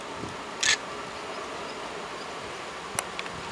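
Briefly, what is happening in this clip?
EP07 electric locomotive with its passenger train approaching slowly, heard as a faint steady hum.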